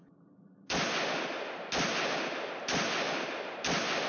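BCM 11.5-inch AR-15 carbine firing 5.56 rounds one at a time through a Geissele SD-3G trigger: four shots about a second apart, each ringing out in a long echo that fades almost to the next shot. The fire is slow and deliberate, not bump fire.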